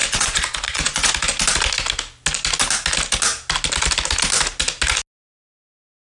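Rapid typing on a computer keyboard: a fast, dense run of key clicks. It breaks briefly a little after two seconds and again around three and a half seconds, then stops abruptly about five seconds in.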